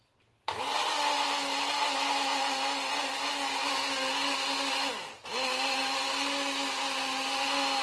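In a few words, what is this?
blender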